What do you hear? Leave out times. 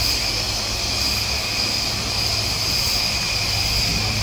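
A miniature steam locomotive stands on a turntable that is being pushed round by hand. There is a steady hiss with a high, even whine and a low hum underneath.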